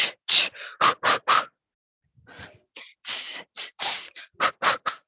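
A boxer's short, sharp hissed exhalations, one with each punch of a shadow-boxing combination: a quick run of about five, a pause of over a second, then about seven more, heard over a video call.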